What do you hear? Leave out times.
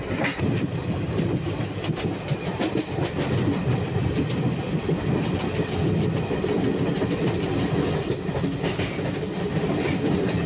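Express passenger train running at speed, heard from aboard: a steady rumble of wheels on the rails with irregular clickety-clack over the rail joints.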